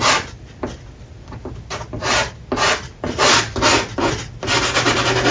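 Soft pastel stick rubbed in short back-and-forth strokes on Pastelmat pastel paper, laying in dark colour: a series of faint scratchy strokes, about two or three a second, with a lull of about a second near the middle of the first half and quicker strokes near the end.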